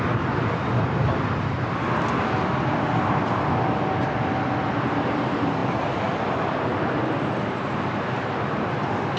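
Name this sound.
traffic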